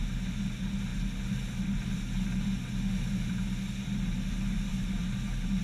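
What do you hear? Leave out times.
Twin outboard motors driving a centre-console boat at speed: a steady engine drone with water and wind rushing past.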